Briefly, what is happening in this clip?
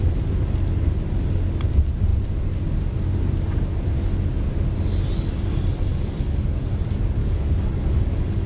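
Inside a moving long-distance coach: a steady low engine and road rumble with a constant hum.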